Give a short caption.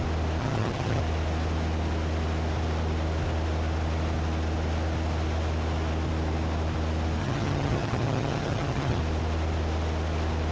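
Cessna 172's piston engine and propeller droning steadily in flight: a constant low hum with a wide rush of air noise over it, unchanging throughout.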